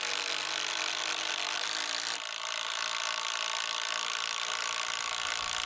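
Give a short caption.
Two cordless impact drivers hammering 3/8 x 10-inch GRK structural screws into cedar at once: a Metabo HPT MultiVolt and a DeWalt 12-volt subcompact.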